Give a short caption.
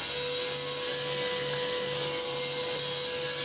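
Table saw running, its spinning blade ripping a narrow wooden strip fed along the fence with a push stick, with a steady whine under the cutting hiss.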